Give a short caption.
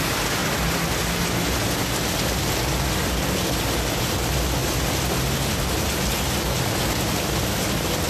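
Heavy rain falling steadily on a wet road.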